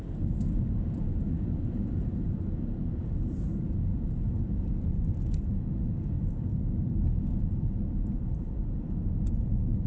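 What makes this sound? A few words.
car interior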